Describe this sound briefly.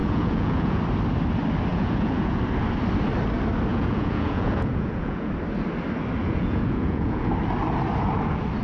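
Steady traffic noise from the road beneath the footbridge: a continuous rush of passing cars.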